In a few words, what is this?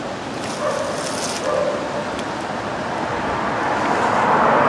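dog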